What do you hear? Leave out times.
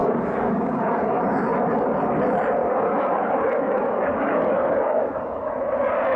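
A MiG-35 fighter jet's twin turbofan engines heard from the ground as it manoeuvres overhead.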